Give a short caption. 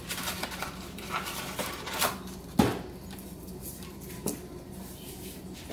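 Kitchen handling noises: a series of light clicks and knocks of things being picked up and set down on a counter.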